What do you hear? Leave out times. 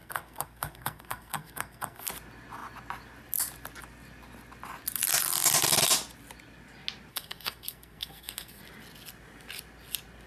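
Clicks and taps of packaging and a plastic disc case being handled.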